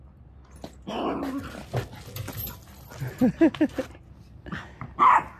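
A dog whimpering and yelping in short, pitch-bending cries starting about a second in, then two sharp barks near the end.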